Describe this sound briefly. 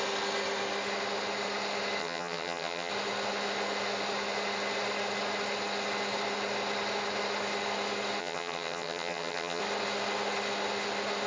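DeWalt DW735 thickness planer with a Shelix helical cutterhead and its chip impeller removed, running steadily while planing a board.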